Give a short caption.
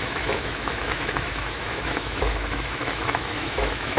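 Spicy ramen-and-rice-cake broth bubbling at a steady boil in a pan, with scattered light clicks of a plastic spatula stirring against the pan.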